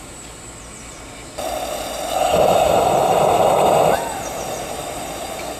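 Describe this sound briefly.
Coleman gas lantern hissing as it is lit and burns.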